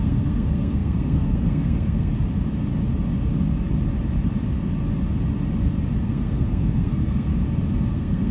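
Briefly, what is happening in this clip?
Steady running rumble of a moving electric suburban train heard from inside the carriage.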